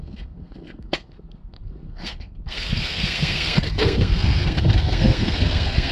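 Drill-driven ice auger boring through lake ice. It starts about two and a half seconds in with a steady grinding scrape that keeps on to the end. A few sharp clicks come before it.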